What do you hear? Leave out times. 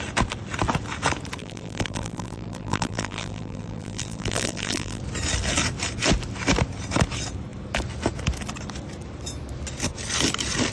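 Asphalt roof shingles being worked loose with a flat steel pry bar: irregular scraping with sharp clicks as the bar slides under the tabs and lifts them.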